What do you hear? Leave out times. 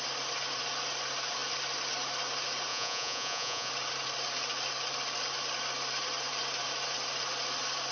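Combine harvester's diesel engine running steadily at working speed, with a constant hum and a dense mechanical hiss that holds even throughout.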